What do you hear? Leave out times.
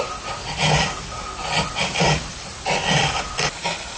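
A flat chisel paring cedar by hand: irregular short scraping cuts, each lifting a curled shaving.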